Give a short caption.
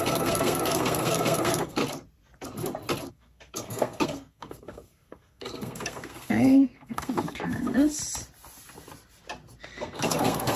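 Computerised sewing machine stitching through paper in two runs.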